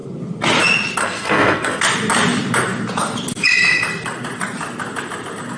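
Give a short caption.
Table tennis rally.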